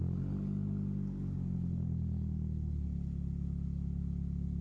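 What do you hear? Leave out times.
Nissan SR20DET turbo four-cylinder in a Datsun 280Z being cold-started.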